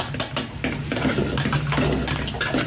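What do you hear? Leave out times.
Shell-on prawns, fried garlic and spring onion sizzling in a hot wok while a metal spatula scrapes and tosses them.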